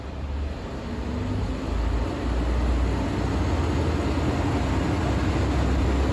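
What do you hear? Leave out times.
Sanriku Railway 36-700 diesel railcar coupled with a 36-R retro car pulling out of the platform.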